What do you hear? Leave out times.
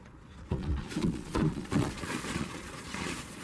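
Dry leaves and twigs rustling and crackling close to the microphone.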